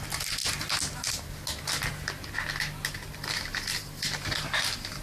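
Plastic foil wrapper of a Carddass trading-card booster pack crinkling as it is handled and opened: a quick irregular run of sharp crackles that stops about four and a half seconds in.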